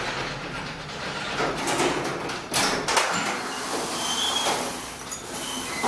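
A glass-paned door being opened, its latch clicking twice about two and a half seconds in, over a steady rushing hiss.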